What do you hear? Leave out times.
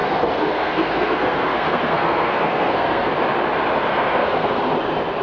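Iyotetsu orange streetcars running past on street track.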